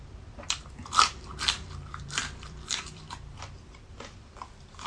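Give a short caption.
Close-up chewing of tofu-based vegetarian mock chicken in sauce.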